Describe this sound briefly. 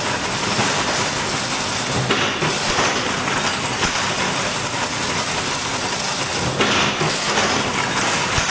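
Automatic chain-link fence weaving machine running. Its noise is steady and mostly high-pitched.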